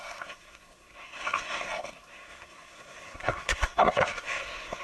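A hooked fish splashing and thrashing at the water's surface in bursts, with a cluster of sharp splashes and knocks about three and a half to four and a half seconds in.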